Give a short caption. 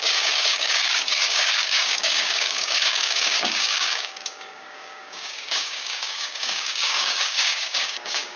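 Pork pieces deep-frying in hot oil in a stainless pot, a dense crackling sizzle.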